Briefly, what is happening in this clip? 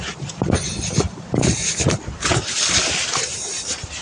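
Footsteps on a leaf-littered woodland dirt path.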